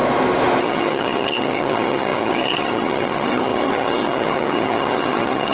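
Micro resistance weld head clicking sharply twice, a little over a second apart, as it fires a weld of gold wire onto a crimp pin, over a steady fan-like hum.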